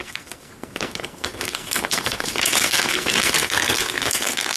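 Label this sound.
plastic bag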